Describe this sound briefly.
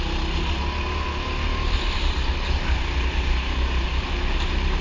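Go-kart engine running through a race, heard from on board, with a heavy low rumble.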